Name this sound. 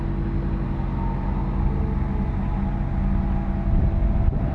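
skid steer engine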